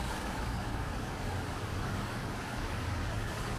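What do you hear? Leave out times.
Road traffic on a town street.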